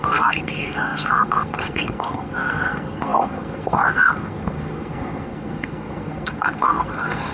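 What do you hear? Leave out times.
Soft, close whispering in short broken phrases, with many sharp wet mouth clicks and smacks scattered throughout.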